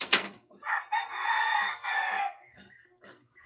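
A rooster crowing once, one long call of about a second and a half, after a sharp click near the start.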